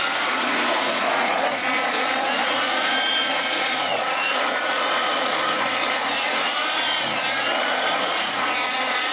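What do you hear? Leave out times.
Radio-controlled model helicopters flying aerobatics: a high mechanical whine made of several overlapping tones that keep swooping up and down in pitch as the machines manoeuvre.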